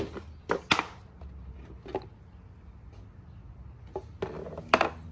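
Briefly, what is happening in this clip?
Hands handling a new air filter and the plastic air filter housing.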